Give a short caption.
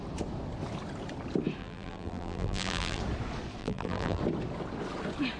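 Wind buffeting the microphone and water noise on a small aluminium boat at sea.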